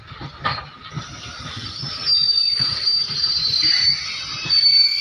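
Open-top goods wagons of a coal train rolling past, their steel wheels squealing high and shrill against the rails over a low rumble. The squeal sets in about a second in and grows loud about a second later, with a single clank about half a second in.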